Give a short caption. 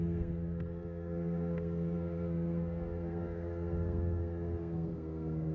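A jon boat's outboard motor running under way.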